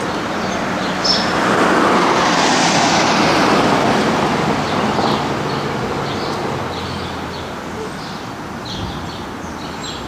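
A vehicle passing on the street: its tyre and road noise swells about one and a half seconds in and fades away over the next few seconds. Faint bird chirps sound throughout.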